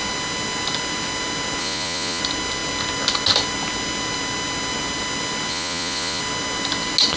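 Computer keyboard keystrokes: a few scattered taps, then a quick cluster of louder clicks about six and a half seconds in. Under them runs a faint steady electrical hum.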